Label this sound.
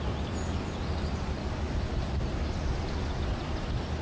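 wind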